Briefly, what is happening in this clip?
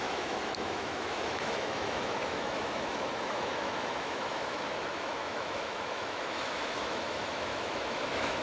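Ocean surf breaking on a sandy beach: a steady wash of noise that swells a little now and then.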